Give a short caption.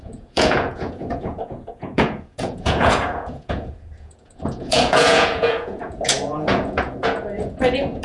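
Table football play: the ball cracking off the plastic players, rods knocking and clacking, and sharp shots banging around the table in irregular bursts. There are a few brief lulls when the ball is out of play.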